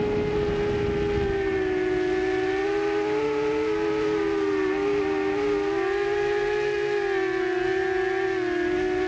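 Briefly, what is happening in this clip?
Quadcopter's electric motors and propellers whining steadily, heard from a camera mounted on the drone: several close tones that waver up and down in pitch as the motors change speed.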